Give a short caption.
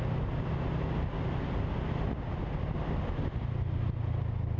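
Motorcycle engine running under way, heard from the rider's own bike.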